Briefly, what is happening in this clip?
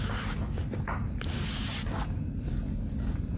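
Dogs licking ice cream out of small paper cups: a handful of short, wet scraping licks.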